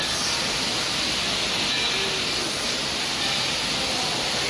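Steady hiss of water spraying and pouring from an indoor water-park play structure.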